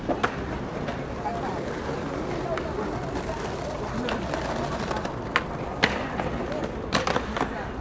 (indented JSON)
{
  "title": "Toulouse, France - skateboarding is not a crime",
  "date": "2022-01-29 14:26:00",
  "description": "Skateboarding\ncaptation ; ZOOMH6",
  "latitude": "43.60",
  "longitude": "1.44",
  "altitude": "157",
  "timezone": "Europe/Paris"
}